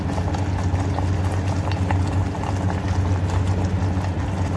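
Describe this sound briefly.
Thick tomato masala bubbling and spattering in a clay handi as it is fried down and stirred with a spatula, over a steady low hum.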